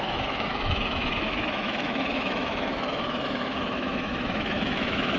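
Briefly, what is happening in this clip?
Steam locomotive 60163 Tornado, a three-cylinder LNER Peppercorn A1 Pacific, working hard up a steep bank with a heavy train, its exhaust blasting and growing louder as it approaches.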